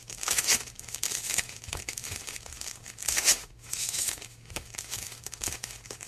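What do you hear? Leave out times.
Foil trading-card pack wrappers crinkling and tearing as packs are ripped open, with cards being shuffled and stacked, in irregular crackly rustles.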